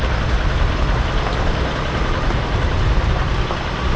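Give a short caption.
A 4x4 vehicle driving, its engine running under a steady low rumble.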